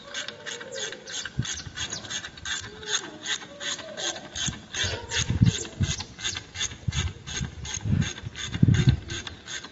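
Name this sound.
ratchet wrench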